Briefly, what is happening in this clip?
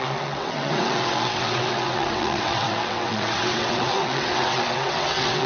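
Monster truck engine running hard and revving loudly as the truck drives and pulls its front wheels up into a wheelie.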